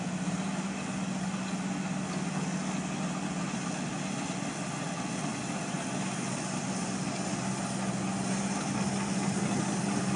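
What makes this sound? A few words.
bulldozer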